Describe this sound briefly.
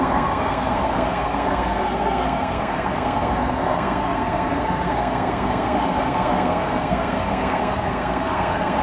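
Handheld blowtorch flame burning with a steady hiss, played over oil paint on canvas.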